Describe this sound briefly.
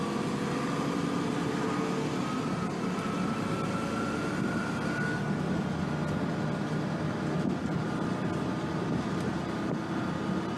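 ADL Trident double-deck bus's diesel engine and automatic gearbox: idling.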